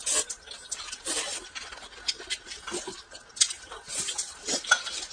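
Close-up eating sounds: a person slurping and chewing cold vermicelli noodles, with irregular wet mouth clicks and short hissy slurps, and chopsticks clicking against the plate and bowl.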